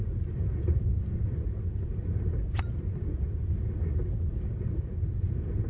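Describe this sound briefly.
Kitchen dishwasher running, its steady low churn and rumble picked up through contact microphones on the stainless steel door.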